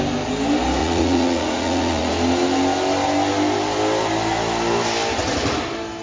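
Mercedes-AMG C63 S twin-turbo V8, exhausting through catless downpipes, at full throttle on a chassis dyno, its note climbing steadily in pitch for about five seconds. About five seconds in comes a short rush of noise, and the engine note then drops as it comes off the pull.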